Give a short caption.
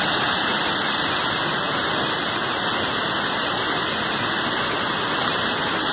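Steady rush of a waterfall: an even, unbroken noise of falling water.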